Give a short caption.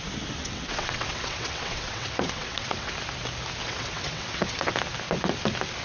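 Rain falling.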